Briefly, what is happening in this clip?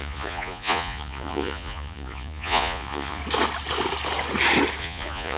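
Irregular splashing in shallow water as bamboo polo plunge baskets are pushed down and lifted and hands churn the water inside them to catch fish. A steady low hum runs underneath.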